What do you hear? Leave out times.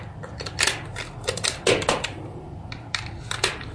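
Hard plastic toy shell being handled and worked with a small tool: irregular clicks, taps and light scrapes of plastic on plastic and metal on plastic.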